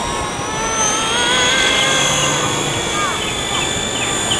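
Microheli S300C micro RC helicopter, with a three-blade head and a 2627 motor, flying at a distance: a faint motor and rotor whine whose pitch wavers up and down as the throttle and blade load change.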